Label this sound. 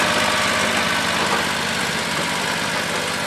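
utility vehicle engine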